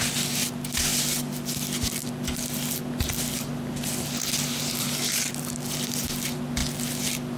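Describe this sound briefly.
Red silicone spatula mixing and scraping soft cookie dough of creamed butter, sugar and flour around a glass bowl: quiet, irregular scraping and squishing strokes.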